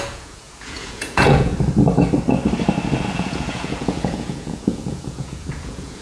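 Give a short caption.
Gloved hand handling things in a sink basin: a sharp click, another shorter one.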